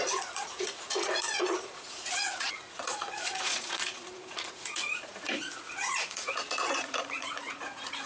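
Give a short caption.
Irregular metal clinks, clicks and knocks as the aluminium extrusion frame and gantry of a Sculpfun S10 laser engraver are handled and screwed together with a hex key.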